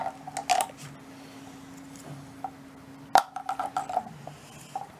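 Beyblade spinning tops whirring on a printed tray used as the battle arena: a steady hum that drops in pitch about four seconds in as a top slows. Short clinks come as the tops knock into each other and the rim, with a sharp clack about three and a half seconds in and a quick rattle of clinks after it.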